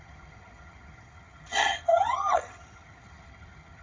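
A woman's sharp gasp, followed at once by a short high-pitched squeal that rises and then falls: an excited vocal reaction.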